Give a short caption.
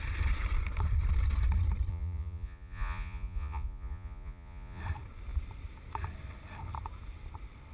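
Wind rumbling on the microphone of a kite-skier's camera, with the scrape and rattle of skis over snow-covered ice.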